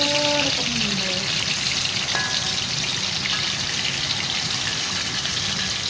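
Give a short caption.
Battered banana fritters deep-frying in hot oil in a wok: a steady, even sizzle of bubbling oil.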